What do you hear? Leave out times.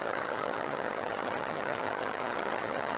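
Shallow river flowing over rocks: a steady, even rush of moving water.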